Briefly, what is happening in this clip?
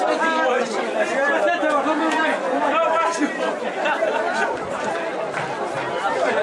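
A crowd of people talking over one another: loud, steady outdoor chatter of many voices with no single speaker standing out.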